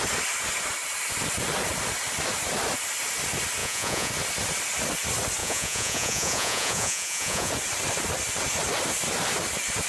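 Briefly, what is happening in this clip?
CNC plasma torch cutting metal plate.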